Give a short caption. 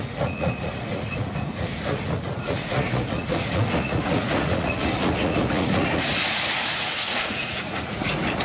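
Narrow-gauge steam locomotive Urskog (1895) chuffing as it comes past.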